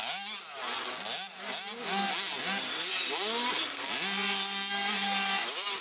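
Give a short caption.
Small two-stroke youth motocross bikes racing, engines revving up and dropping back over and over as the riders shift and throttle through the corners.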